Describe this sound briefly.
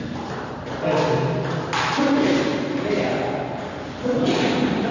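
Table tennis ball clicking off the bats and the table in rallies, with people talking over it.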